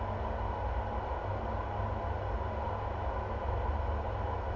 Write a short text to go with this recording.
contact microphones on a fence near dam